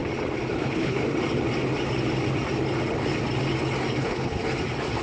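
Diesel railcar running steadily along the line, heard from inside a third-class carriage: a constant low engine hum under the rumble of wheels and carriage.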